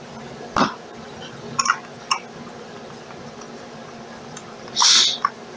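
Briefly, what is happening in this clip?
Scattered small clicks and taps of a precision screwdriver and its bit being worked at a plastic HO scale model locomotive.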